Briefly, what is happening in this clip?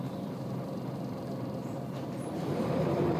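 Scania L94UB bus heard from inside the saloon while it drives: a steady engine and road drone.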